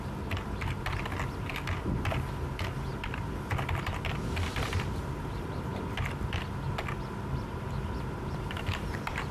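Computer keyboard being typed on in irregular bursts of keystrokes, thinning out past the middle, then a quick flurry near the end, over a steady faint hum.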